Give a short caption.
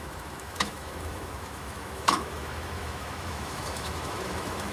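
Bradley smoke generator's bisquette feed running with a low steady hum as it advances the wood bisquettes toward the burner plate.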